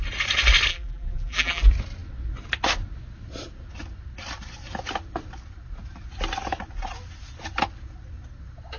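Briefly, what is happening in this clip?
A chinchilla moving in and around its dust-bath tray.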